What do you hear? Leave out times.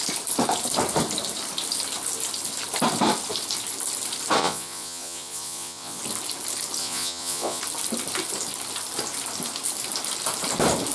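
Oil sizzling and crackling steadily in a frying skillet, broken by a few sharp knocks.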